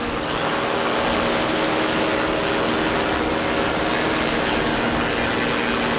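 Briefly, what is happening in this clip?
Outboard motors of boats running through rough inlet water, a steady engine drone under a heavy wash of waves and spray.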